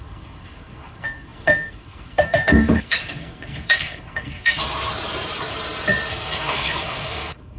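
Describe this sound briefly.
A metal spoon clinks a few times against a glass mug and jars, with light knocks of items set down on the counter.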